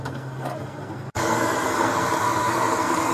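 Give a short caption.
Workshop sounds.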